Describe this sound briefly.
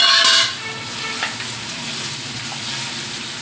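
Chicken pieces sizzling in hot oil in a non-stick kadai while a slotted spatula stirs and turns them.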